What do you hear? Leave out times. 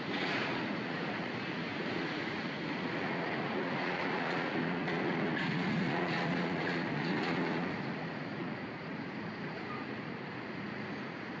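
Demolition excavators with grapple jaws working: a steady machine din with clanking and scraping of concrete and steel debris as it is picked up and loaded into a dump truck.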